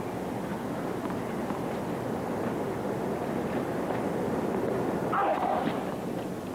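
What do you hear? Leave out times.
Large tennis-stadium crowd murmuring steadily between points.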